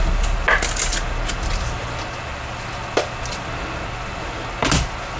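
A few sharp light clicks and taps, spaced a second or two apart, as thick trading cards are handled and set down on a table.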